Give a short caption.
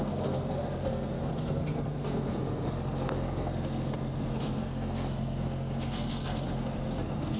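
Cabin sound of a ZIU-9B trolleybus on the move: the electric traction motor's steady hum.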